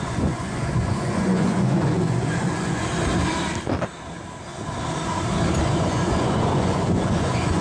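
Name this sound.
freight train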